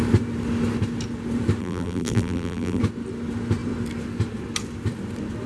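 A Rajdhani Express passenger coach running along the track: a loud, steady low rumble with a constant hum, and irregular wheel knocks over rail joints.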